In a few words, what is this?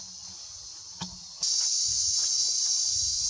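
insects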